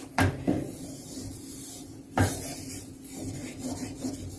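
Wooden spatula stirring and scraping a thick, sticky starch modelling paste in a nonstick frying pan: faint scraping with a few soft knocks, twice in the first second and again about two and a half seconds in.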